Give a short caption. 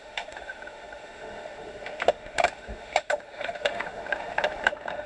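Underwater hockey heard underwater: a rapid scatter of sharp clicks and knocks from sticks and the puck striking the tiled pool floor, over gurgling water and a steady hum.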